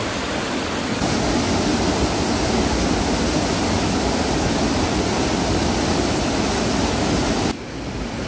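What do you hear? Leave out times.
Mountain stream rushing over rocks and small cascades, a steady loud rush of water.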